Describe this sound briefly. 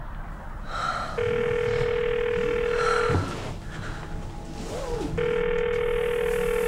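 A phone ringing.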